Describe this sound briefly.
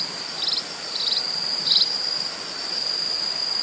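A steady, high-pitched insect trill with brief breaks.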